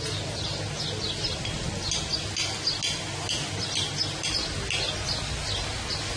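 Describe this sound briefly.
Small birds chirping.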